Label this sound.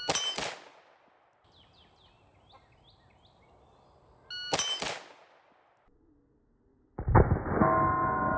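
rifle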